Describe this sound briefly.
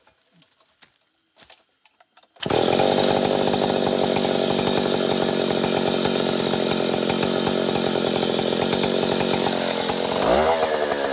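Stihl 070 chainsaw, a large two-stroke, running at high revs while cutting into a big tree trunk.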